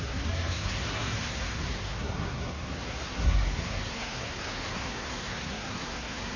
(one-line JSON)
{"title": "E Randoplh, Chicago, IL, USA - Street Level", "date": "2017-06-09 14:40:00", "description": "Using a zoom recording device, walked along the fountain at street level.", "latitude": "41.88", "longitude": "-87.62", "altitude": "179", "timezone": "America/Chicago"}